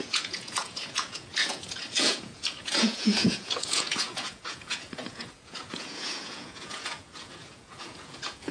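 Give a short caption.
Snarling, grunting animal-like vocal noises and wet mouth smacking from a person hamming up messy eating, broken by many sharp clicks and knocks.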